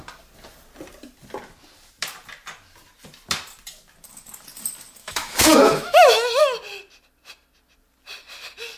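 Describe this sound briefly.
Irregular knocks and thuds.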